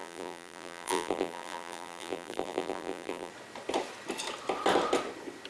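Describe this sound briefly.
Screwdriver tightening a brass terminal screw down on a wire on a light switch: a run of small clicks and scrapes.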